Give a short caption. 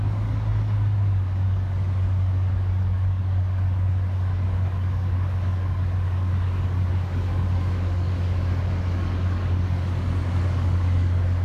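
Steady low engine-and-road drone heard inside a moving vehicle's cab on a wet highway.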